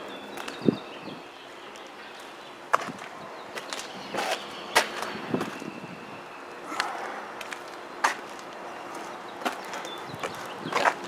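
Footsteps and small knocks at irregular intervals, a second or more apart, over quiet outdoor background.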